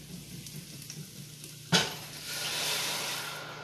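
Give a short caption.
Water poured from a plastic pitcher into a measuring cup and tipped into a steel saucepan, several separate pours, over a low steady hum.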